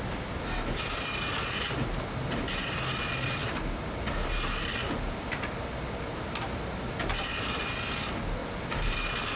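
A machine making repeated rasping passes, each under a second long, at uneven intervals, several ending in a short high whine.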